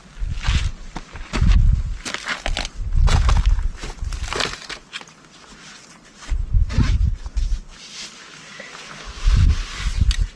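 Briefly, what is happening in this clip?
Footsteps crunching and scuffing on a dry, gravelly dirt trail, uneven and irregular, with low thuds. Later come the rustle and bumps of a backpack being set down on rocks.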